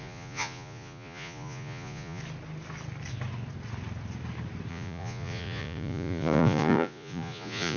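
A steady low hum that grows slowly louder, then a short loud burst of crinkling near the end as a bubble-wrapped part is handled.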